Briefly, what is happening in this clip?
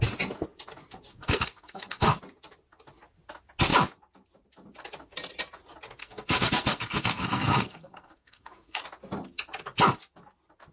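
Hand ratchet clicking as automatic transmission oil pan bolts are loosened: separate sharp clicks.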